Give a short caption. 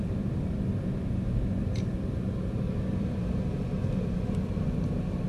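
Steady low rumble of a shop heater running, with a few light, scattered clicks and taps of hand tools on the valve train during a valve lash adjustment.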